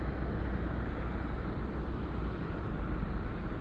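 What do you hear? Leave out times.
Boeing 767-300F freighter's jet engines running during pushback: a steady, loud rush with a high whine.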